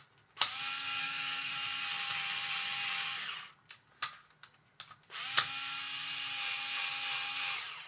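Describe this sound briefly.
Small cordless electric screwdriver driving screws into the road-wheel mounts of a plastic model tracked chassis.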